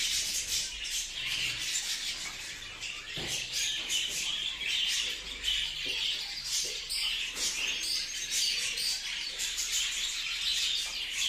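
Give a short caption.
A room of caged budgerigars chattering and chirping continuously.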